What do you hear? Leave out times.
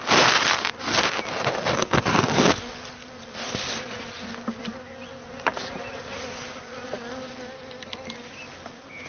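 Honeybees humming around an open hive, a steady buzz with a low drone and its overtone.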